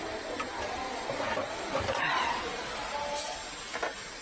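A few sharp clicks and knocks from cables and plastic equipment being handled and plugged in, about five in all, the loudest about two seconds in.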